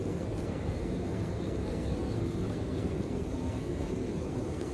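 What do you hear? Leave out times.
A steady low rumble with no clear pitch or rhythm.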